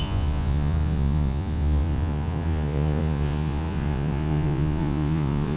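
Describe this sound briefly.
City street traffic: engines of cars, jeepneys and motorcycles running and passing, a steady low rumble.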